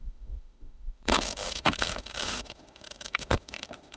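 Handling noise: a stretch of rustling and scraping after about a second of quiet, with a few sharp clicks, the last and loudest about three and a half seconds in.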